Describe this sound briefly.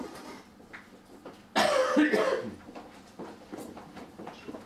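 A person coughing.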